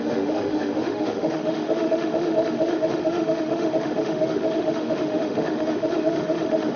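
Janome 725s Sewist sewing machine running at a steady speed, stitching the final pass along a narrow rolled hem; the motor cuts off just before the end.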